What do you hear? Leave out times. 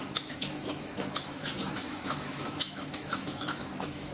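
Close-miked chewing of boiled pork intestine and herbs.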